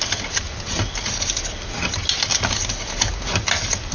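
Designer paper being handled and its folds creased again by hand: faint rustling with a few light, sharp clicks.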